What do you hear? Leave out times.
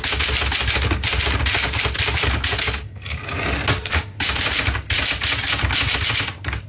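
1958 Adler Special manual typewriter being typed on: a rapid run of type-bar strikes on the keys, broken by several short pauses.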